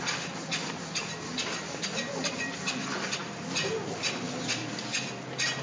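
Irregular scraping and crunching strokes, two or three a second, of people digging into a heap of coarse road salt.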